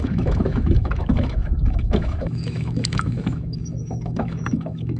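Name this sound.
trolling motor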